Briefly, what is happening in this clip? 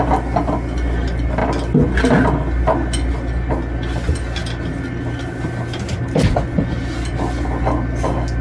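Scattered knocks and clatter of things being handled inside an open refrigerator.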